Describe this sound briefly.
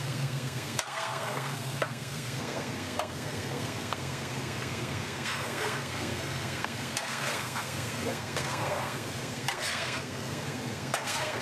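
Food frying in a large pan and stirred with a spatula in repeated scraping strokes, over a steady sizzle and a constant low hum.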